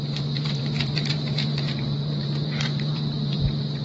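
Scattered light clicks and ticks from a small Phillips screwdriver working the screws of a plastic butane torch lighter and from its casing being handled. There is a soft thump a little over three and a half seconds in, over a steady low hum.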